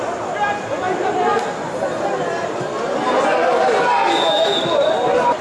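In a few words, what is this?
voices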